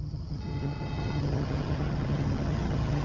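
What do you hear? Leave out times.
Wind rushing over the microphone in flight, with an XCTracer variometer beeping over it.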